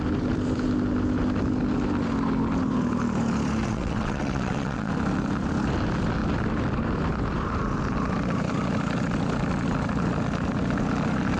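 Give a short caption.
Briggs & Stratton LO206 single-cylinder four-stroke kart engine running hard, heard on board.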